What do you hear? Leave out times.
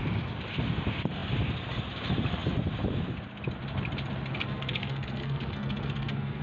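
Vehicle engine and road noise heard from inside the cabin while driving: a steady low hum under a rushing noise.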